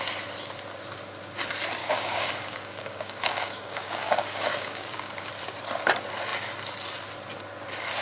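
Silicone spatula folding stiffly beaten egg whites into cake batter by hand: faint, soft wet squelches and scrapes against the bowl every second or so, with one sharper tap about six seconds in.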